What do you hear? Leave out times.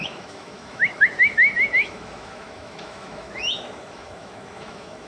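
Young African grey parrot whistling: a few sharp clicks.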